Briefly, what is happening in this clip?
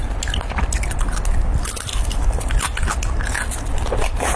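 Close-miked biting and chewing of a glazed, sesame-coated piece of meat: a dense, irregular run of sharp, wet mouth clicks.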